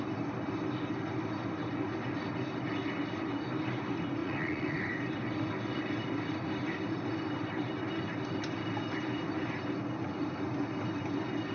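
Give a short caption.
A 10-horsepower metal lathe taking a heavy roughing cut on the cast flange of a Volvo portal-axle stub axle: a steady cutting and machine noise with a constant low hum under it, holding even throughout.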